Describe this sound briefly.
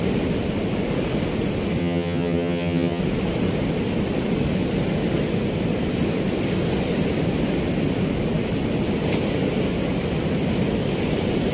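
Steady rushing noise of a swollen river pouring through the open gates of a weir, an even wash with no let-up.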